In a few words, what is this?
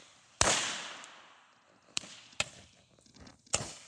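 firework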